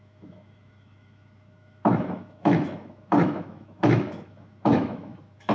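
Hammer blows on the wooden barn door: seven sharp strikes about two-thirds of a second apart, starting about one and a half seconds in, the last one lighter.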